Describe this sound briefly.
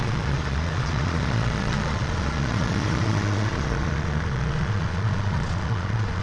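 A car's engine and road noise heard from inside the cabin while driving at speed on a race track: a loud, steady low-pitched running sound with no clear revving.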